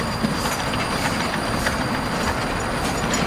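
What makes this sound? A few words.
steam locomotive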